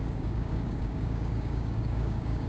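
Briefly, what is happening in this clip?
Semi truck's engine and road noise heard inside the cab at highway speed, a steady drone.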